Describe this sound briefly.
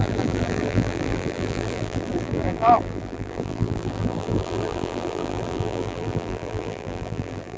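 Wind buffeting the microphone over the steady wash of sea waves on rocks, with faint voices now and then.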